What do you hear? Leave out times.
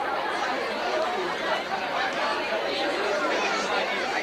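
Many people chatting at once: overlapping voices with no single speaker standing out, continuous throughout.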